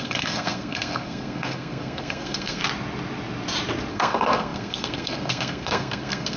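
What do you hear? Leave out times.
A box of gelatin dessert mix and its inner paper powder packet being opened by hand.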